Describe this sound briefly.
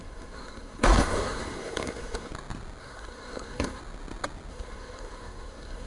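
Sharp bangs.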